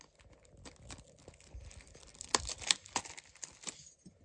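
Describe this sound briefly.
Plastic shrink wrap on a Blu-ray case being picked at and torn off.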